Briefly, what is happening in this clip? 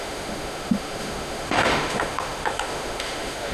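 Plastic table tennis ball clicking off rackets and table in a rally.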